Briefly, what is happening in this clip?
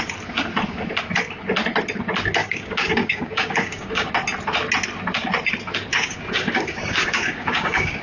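Axial-lead cutting, bending and kinking machine running, feeding taped resistors and diodes through its cutters: a steady, rapid mechanical clatter of clicks and snips, with a thin steady tone beneath.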